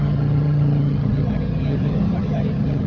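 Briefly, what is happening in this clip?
Motorcycle engine heard from the rider's seat, first running at low revs with evenly spaced firing pulses.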